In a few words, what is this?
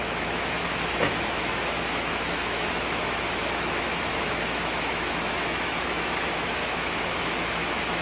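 background noise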